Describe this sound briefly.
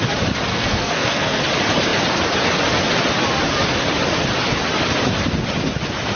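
Waterfall: a steady, loud rush of water pouring over rock.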